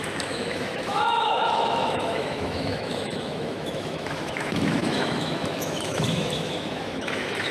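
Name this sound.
table tennis ball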